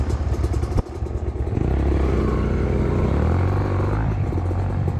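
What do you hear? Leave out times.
Small motorcycle engine revving up and down on a dirt trail ride, its pitch rising and falling again and again with the throttle.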